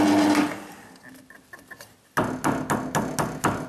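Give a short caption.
Drill press running with a square hollow-chisel mortiser, the auger and chisel cutting into a wooden block.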